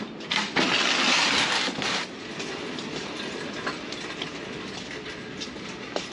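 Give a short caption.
Metal hand truck clanking and rattling as it is grabbed and moved.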